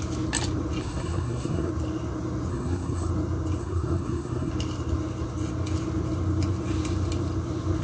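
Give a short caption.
A few sharp clicks and small knocks of the mini vacuum cleaner's plastic parts being handled during repair, over a steady low hum.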